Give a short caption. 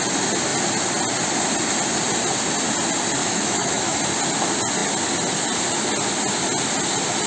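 Small mountain waterfall cascading over rocks: a steady rush of water.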